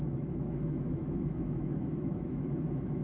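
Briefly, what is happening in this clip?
Steady cabin roar of a Boeing 737-800 in flight, the sound of its CFM56-7B turbofan engines and the airflow heard inside the passenger cabin.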